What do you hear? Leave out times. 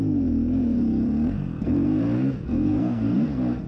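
Dirt bike engine being ridden on a trail, revving up and dropping back over and over.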